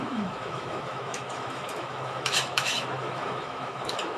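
Spoons and forks clinking and scraping on ceramic plates and bowls during a meal, a few separate clinks with the loudest pair about two and a half seconds in, over a steady low hum.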